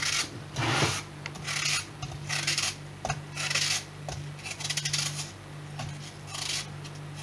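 Blunt kitchen knife slicing pieces off an apple held in the hand, faint crisp cutting strokes about once a second.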